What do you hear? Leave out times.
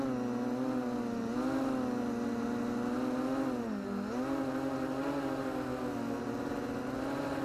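Electric motors and propellers of a 280-size FPV racing quadcopter in flight, heard from its onboard camera.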